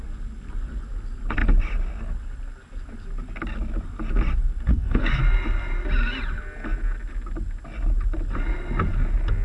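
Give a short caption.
Water splashing and slapping against the hulls of a Mini40 model trimaran as it moves along, with wind rumbling on the camera's microphone.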